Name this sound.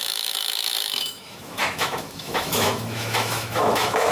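kitchen timer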